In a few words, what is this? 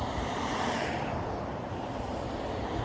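road traffic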